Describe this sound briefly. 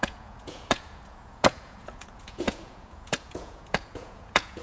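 Hand hatchet chopping into a green wooden pole resting on a tree-stump chopping block.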